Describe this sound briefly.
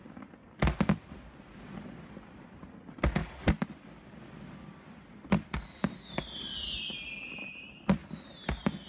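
Aerial fireworks display.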